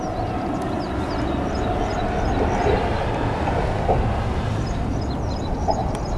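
Outdoor ambience: a steady low rush with small birds chirping faintly now and then.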